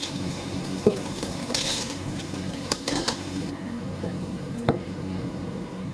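Sauce sizzling steadily in a pan as it is stirred with a utensil, with a few sharp knocks of the utensil against the pan.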